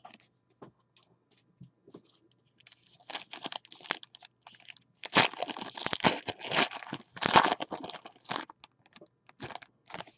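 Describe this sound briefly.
Foil trading-card pack wrappers crinkling and being torn open, in three main spells of crackling with quiet pauses between them.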